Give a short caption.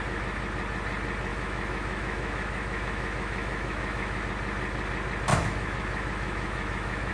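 A 1970s Ford F-250 truck's engine idling.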